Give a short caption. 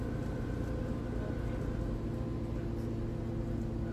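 ADL Enviro 400 double-decker bus on the move, heard from inside the cabin: a steady low engine and road rumble, with a few steady tones that drift slowly in pitch as the speed changes.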